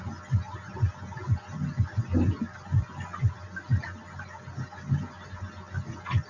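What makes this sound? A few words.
thumping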